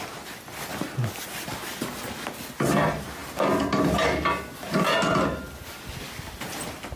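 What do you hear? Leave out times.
Handling noises in an empty, echoing room.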